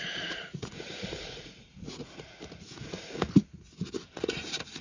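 Paperback book being handled and slid against other books on a shelf: a faint scraping rustle for about the first second and a half, then scattered small taps and knocks.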